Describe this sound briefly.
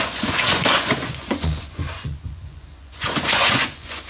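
Pop-up fabric cat tent rustling and crumpling as cats push against it and it folds flat.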